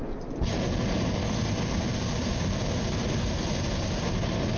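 Hot air balloon's propane burner firing: a loud, steady hiss that switches on abruptly about half a second in, over a low rumble.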